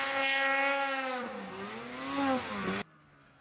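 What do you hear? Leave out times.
Snowmobile engine running hard, its pitch dropping and climbing again several times as the throttle is worked.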